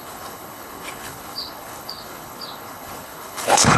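Golf driver striking a ball off a practice mat: one loud, sharp crack near the end. Before it, a few faint high bird chirps over a quiet garden.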